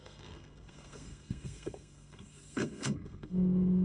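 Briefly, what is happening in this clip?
Knocks and clicks of a bow-mount electric trolling motor being lifted and locked into its stowed position.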